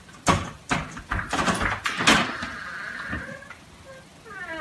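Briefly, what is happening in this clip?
Cat jumping at a door and batting its lever handle: a series of knocks and rattles of the handle and latch. The door comes open.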